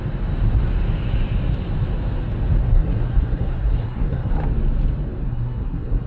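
Car driving on a wet highway at about 80 km/h, heard from inside through a dashcam: steady tyre hiss and road noise over a heavy low rumble.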